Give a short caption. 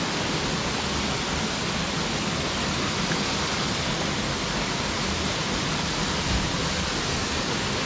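Hot-spring waterfall: a steady, even rush of falling water.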